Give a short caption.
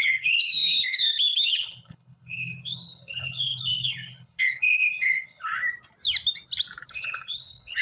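Caged oriental magpie-robin singing: a long run of varied whistled and chirped phrases with quick up-and-down slurs, broken by short pauses.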